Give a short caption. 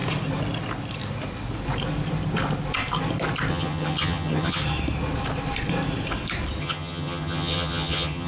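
Close, quiet chewing and wet mouth sounds of someone eating dal and rice, with many scattered small clicks and smacks.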